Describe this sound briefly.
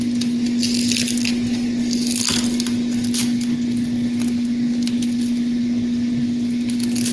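Hands working a wiring bundle, peeling tape off the cables and pulling wires through the sleeving: scattered rustles and soft clicks, a few sharper ones, over a steady low hum.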